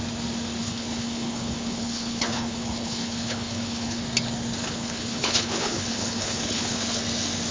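Beef tri-tip sizzling as it sears on a smoking-hot gas grill side burner: a steady hiss with a few light clicks, over a low steady hum, growing a little louder near the end.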